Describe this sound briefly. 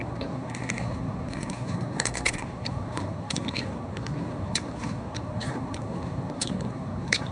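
A person biting and chewing a small piece of green vegetable.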